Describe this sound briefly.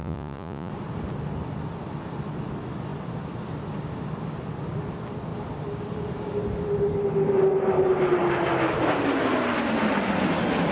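A C-2 Greyhound's twin turboprop engines grow loud as it comes in low over the carrier deck to land, the engine note sliding down in pitch as it passes.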